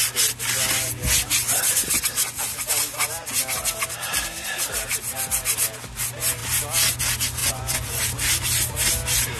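Small hand brush scrubbing degreaser-wet plastic engine parts and hoses in quick, repeated strokes, agitating the dirt. A steady low hum runs underneath.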